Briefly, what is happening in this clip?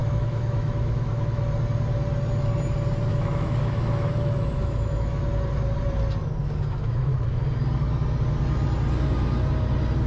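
Peterbilt 379 semi truck's diesel engine running steadily, with a faint high whine that rises and falls.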